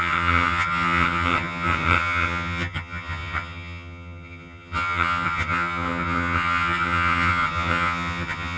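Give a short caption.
Suzuki 250 motocross bike's engine revving hard, its pitch repeatedly climbing and dropping as the rider works the throttle and gears around the track.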